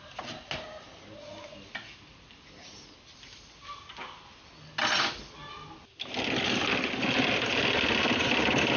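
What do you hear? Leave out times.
A few light clicks and knocks.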